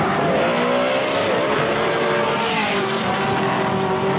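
Two drag-racing cars accelerating hard side by side at full throttle. The engine pitch climbs over the first three seconds, then holds steady as the cars run away down the strip.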